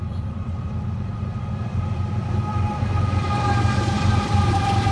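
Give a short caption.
Lead diesel locomotives of a BNSF intermodal train approaching and passing close by: a low engine rumble grows steadily louder.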